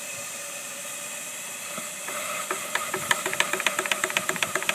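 Steam hissing steadily from a 2-inch-scale Minnie live-steam traction engine, then, after about two seconds, the engine getting under way with sharp exhaust chuffs and mechanical clicks that quicken to about four or five beats a second.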